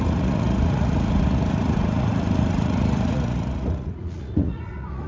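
A food truck's generator engine running steadily with a low, even hum. The hum fades away about three and a half seconds in, and a couple of short knocks follow near the end.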